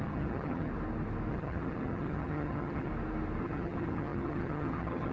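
Mobile crane's diesel engine running at a steady speed as it lifts a boat, a constant low drone with no change in pitch.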